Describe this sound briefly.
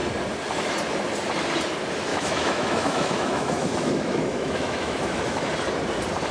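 Covered hopper cars of a freight train rolling past at speed. The wheels give a steady, irregular clickety-clack over the rail joints, over continuous wheel-on-rail rumble.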